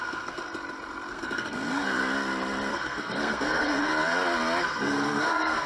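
2007 KTM 250 XC-W's single-cylinder two-stroke engine under throttle, its pitch climbing from about one and a half seconds in and then rising and falling several times in quick succession as the throttle is worked.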